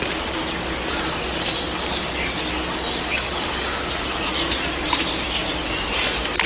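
Outdoor ambience: a steady background hiss with faint, scattered high chirps, and one sharp click a little before the end.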